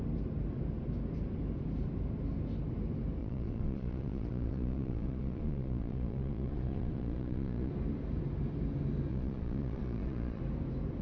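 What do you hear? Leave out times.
Scania city bus heard from inside the passenger cabin, its engine and running gear giving a steady low rumble.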